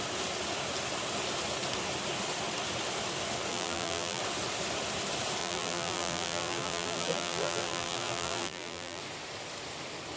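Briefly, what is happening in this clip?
Flour-battered squirrel pieces frying in hot oil in a small pan, a steady sizzling hiss over the rush of a waterfall.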